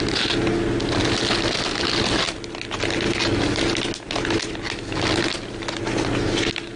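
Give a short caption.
Plastic packaging crinkling and rustling in several short spells as blister-packed keychains and bagged toy figures are handled, over a steady low hum.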